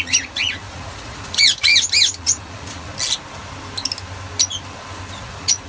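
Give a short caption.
Fischer's lovebirds giving short, sharp, high chirping calls in scattered bursts.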